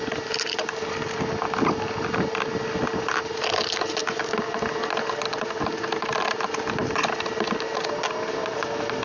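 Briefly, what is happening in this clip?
Screwdriver clicking and scraping against screws and old painted wood on a wooden boat's deck, in irregular short clicks and scrapes.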